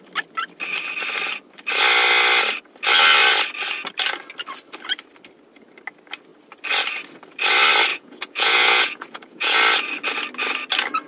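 Electric sewing machine stitching in several short runs of under a second each, basting a long stitch through layered canvas, with light clicks and fabric handling between the runs.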